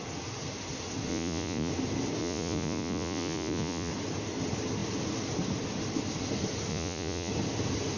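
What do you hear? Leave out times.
Passenger train running along the track, heard from aboard: a steady rumble and rattle of the carriage and wheels on the rails.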